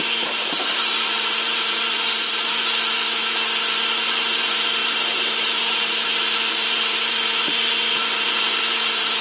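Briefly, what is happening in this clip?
Sandblasting cabinet nozzle blasting abrasive media onto pressed-steel toy parts, a steady loud hiss with a steady hum underneath, stripping the old finish and rust.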